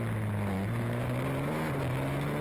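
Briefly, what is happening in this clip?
Combustion-engined Formula Student race car's engine heard from on board.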